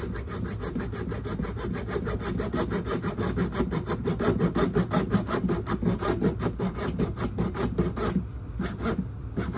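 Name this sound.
hand saw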